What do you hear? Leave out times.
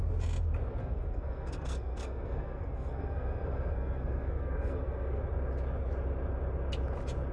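Semi-truck's diesel engine and road noise running steadily as it drives slowly through city streets.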